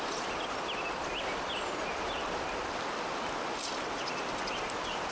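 Steady rush of a fast-flowing river running over rocks, with a few short, high bird chirps and one brief click about four seconds in.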